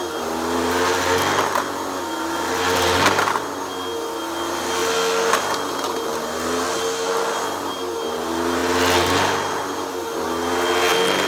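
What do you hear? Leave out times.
Upright vacuum cleaner running over carpet.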